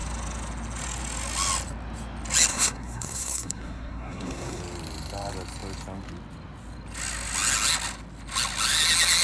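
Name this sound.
RC crawler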